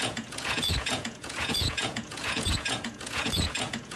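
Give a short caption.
Senfeng FLK120 face mask making machine running in production.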